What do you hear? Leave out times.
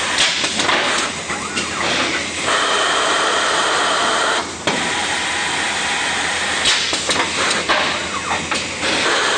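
Plastics-processing machinery running through repeated cycles.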